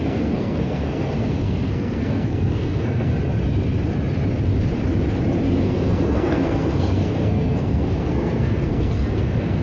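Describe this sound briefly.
Norfolk Southern double-stack intermodal train rolling past: the steady rumble of steel wheels on rail under the container well cars, with occasional clacks of wheels over rail joints.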